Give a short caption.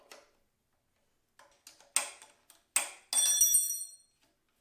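Hand wrench working the bolts of a seized, rusted go-kart brake caliper.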